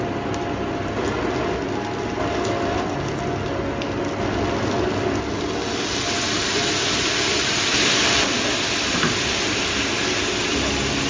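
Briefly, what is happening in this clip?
Pressed tofu strips, preserved mustard stem and carrot sizzling in hot oil in a nonstick wok while being stirred and tossed with a wooden spatula.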